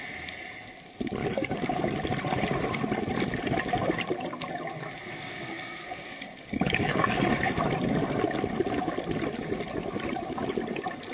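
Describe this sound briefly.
Scuba regulator breathing heard underwater.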